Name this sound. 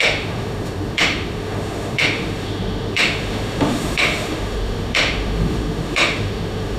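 ticking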